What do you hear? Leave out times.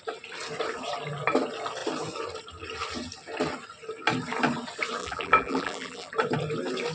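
Water running and splashing, as from a kitchen tap, with scattered clinks and knocks throughout.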